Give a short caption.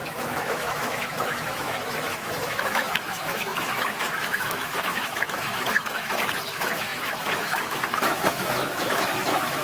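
A forest stream running steadily over rocks, with water splashing as hands are washed in it.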